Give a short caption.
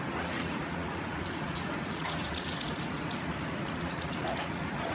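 Water running steadily, with scattered splashes and drips, during a dog's bath.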